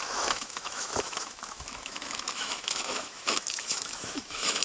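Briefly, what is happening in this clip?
A heap of wet capelin slithering and pattering as they are tipped from a plastic bucket into a plastic bag, with the bag crinkling.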